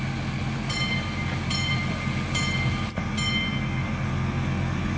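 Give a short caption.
Ride-on miniature train's engine running steadily as the train approaches.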